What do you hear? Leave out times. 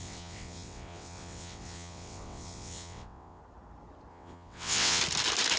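Gloved fingers rubbing oil around an engine's cylinder bores before the head goes on.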